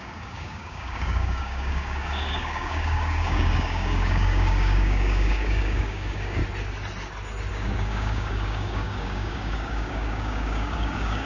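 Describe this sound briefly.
Heavy goods trucks' diesel engines rumbling as they pass close through a tight bend.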